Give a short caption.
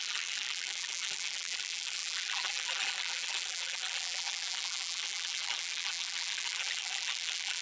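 Whole chicken frying in hot oil in a deep pan, sizzling steadily while it is turned over with tongs.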